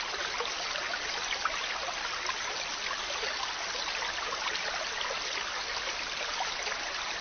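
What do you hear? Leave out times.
Fast-flowing river rushing through a narrow rocky channel: a steady, even rush of whitewater, mostly hiss with little low rumble.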